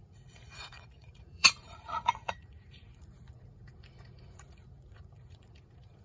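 Clinks and clatter of a ceramic plate and dry cat kibble being handled: a short clatter at the start, one sharp clink about one and a half seconds in with a brief rattle after it, then only a faint steady hum.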